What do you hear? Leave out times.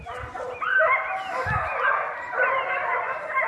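A pack of hunting hounds giving tongue.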